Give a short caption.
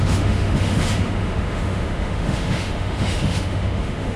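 Class 66 diesel freight locomotive approaching and passing, its two-stroke V12 engine drone growing steadily louder.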